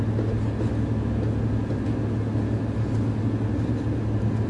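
Steady low machine hum, with a few faint taps as foam takeaway boxes are handled and stacked.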